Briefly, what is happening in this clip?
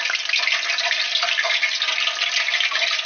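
Food frying in hot oil in a pan: a steady, dense sizzle and crackle.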